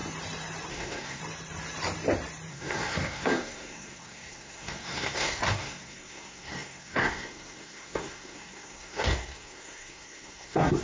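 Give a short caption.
Kitchen tap running into a sink while dishes are washed.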